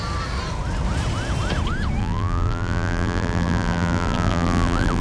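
Emergency vehicle siren: a run of about five quick rising-and-falling sweeps, then a slow wail that climbs and falls over about three seconds and starts climbing again near the end, over a steady low rumble.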